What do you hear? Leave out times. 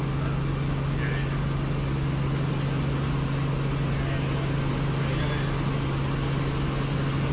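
Helicopter in flight: a steady drone of engine and rotor, with a strong low hum that holds one pitch.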